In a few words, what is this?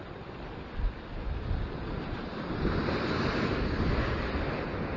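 ocean waves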